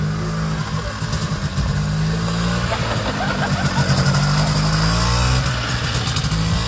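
Small quad bike (ATV) engine running as it rides along a dirt trail, its pitch rising and falling with the throttle. It gets louder as it passes close by about four seconds in.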